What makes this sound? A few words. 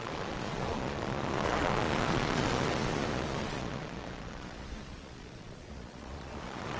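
ocean waves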